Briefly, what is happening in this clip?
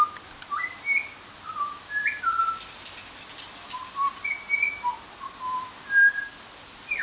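Butcherbird singing: short, clear whistled notes that rise and fall, given in loose phrases throughout.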